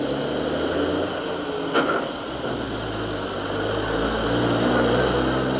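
A motor vehicle's engine drawing near, loudest about four and a half seconds in, then easing off, with one short sharp click about one and a half seconds in.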